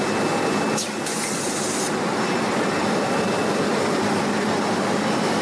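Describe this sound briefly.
Semi-automatic diaper packing machine running with a loud, steady noise.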